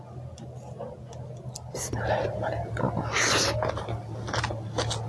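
Close-miked eating sounds: bare fingers squishing and mixing cooked rice and mashed potato on a plate. The sounds are faint at first and grow louder from about one and a half seconds in, with wet mouth clicks and a breathy burst near the middle.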